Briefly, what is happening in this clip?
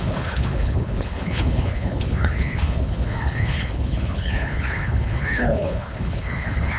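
Crows cawing again and again, short calls scattered throughout, over a low steady rumble.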